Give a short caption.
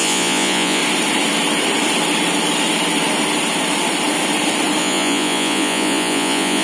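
Factory machinery running with a steady hum and a low tone.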